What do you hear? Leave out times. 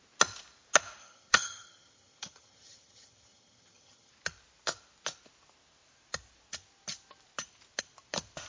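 Hatchet hewing an upright log on a chopping stump.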